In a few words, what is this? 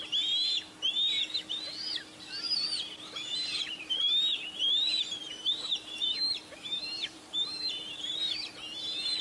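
bald eagle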